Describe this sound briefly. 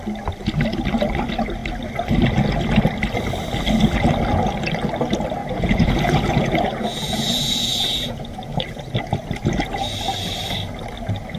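Scuba diver breathing through a regulator underwater: about four short hissing inhalations alternating with longer bubbling exhalations.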